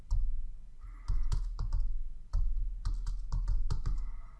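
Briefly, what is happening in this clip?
Typing on a computer keyboard: irregular runs of sharp keystroke clicks as a line of HTML is entered.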